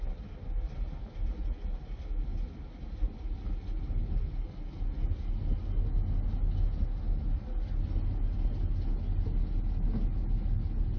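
Low, steady rumble of a harbour ferry under way, heard from its open outer deck with wind buffeting the microphone; it grows louder about halfway through.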